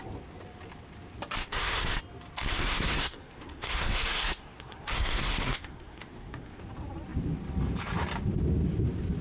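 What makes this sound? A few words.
ratchet wrench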